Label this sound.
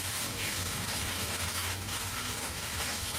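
rustling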